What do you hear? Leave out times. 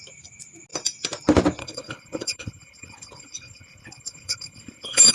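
Hand tools and loose metal parts clinking on a Honda Vario 110 engine as the valve-cover bolts are undone and the cover is taken off.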